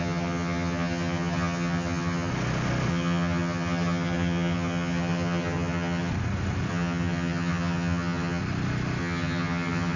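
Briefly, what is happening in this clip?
Several small 50cc mini ATV engines running at race pace. Their pitch rises and falls as the riders throttle on and off, several engines overlapping.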